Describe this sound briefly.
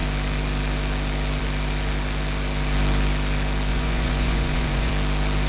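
Steady electrical mains hum with hiss: background noise of the recording, with no other sound.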